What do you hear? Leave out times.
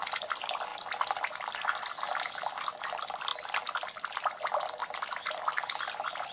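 A thin stream of water from a small tabletop fountain falling onto smooth stones and into the shallow pool below, a steady, continuous fine splashing.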